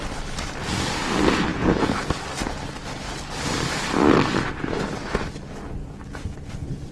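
Soapy black car wash sponge squeezed by hand again and again, squelching wet foam and shampoo, swelling about every two to three seconds.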